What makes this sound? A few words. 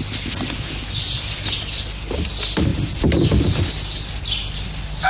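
rooster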